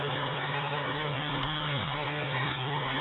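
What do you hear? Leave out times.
Ideafly I-Fly4 quadcopter's electric motors and propellers whirring, picked up by its on-board camera.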